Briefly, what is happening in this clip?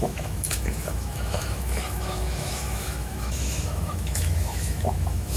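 Close-miked eating: chewing and wet mouth sounds with scattered small clicks as rice and chicken are eaten by hand, over a steady low hum.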